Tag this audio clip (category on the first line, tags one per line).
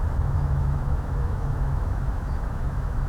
Soundscapes > Nature
field-recording
natural-soundscape
nature
phenological-recording
raspberry-pi
soundscape